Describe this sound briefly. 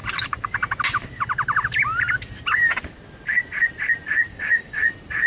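White-rumped shamas calling.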